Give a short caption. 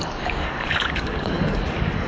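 Small waves sloshing and splashing against a camera held at the sea surface, with wind rumbling on the microphone and a few sharper splashes here and there.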